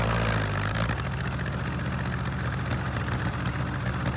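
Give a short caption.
1954 Oliver Super 55 tractor's four-cylinder engine running steadily as the tractor drives along.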